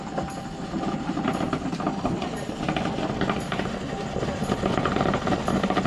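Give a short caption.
Natural hot-spring steam rushing out of a steam-cooking box around a lidded clay pot, with rapid crackling and sputtering.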